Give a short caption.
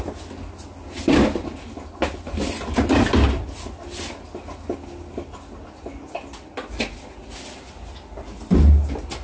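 Scattered knocks and clunks of a front-loading washing machine being loaded, its door and drawer being handled.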